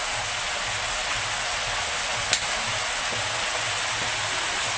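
Sliced mushrooms sizzling in melted butter in a steel wok, a steady hiss, with a single sharp click about two and a half seconds in.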